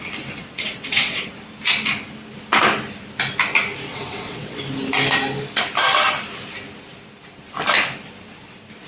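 Metal parts of an angle grinder and a small saw blade clinking and clacking as they are handled: short, irregular clinks, busiest between about four and a half and six seconds in, with one more near the end.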